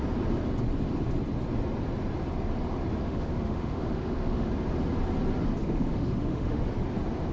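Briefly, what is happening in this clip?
Steady road and engine noise inside a car's cabin while cruising on an expressway.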